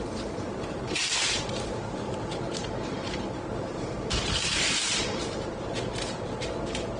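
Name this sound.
parchment paper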